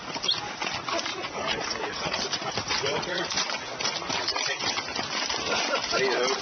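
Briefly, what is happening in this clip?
Hooves of a mule train walking on the trail: irregular clopping knocks from several mules, with people's voices talking at times.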